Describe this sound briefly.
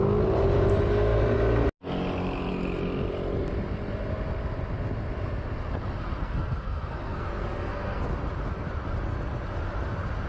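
PGO Tigra 150 scooter's single-cylinder engine running at speed, mixed with low wind rumble.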